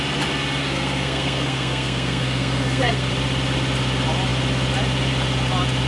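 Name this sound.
car engine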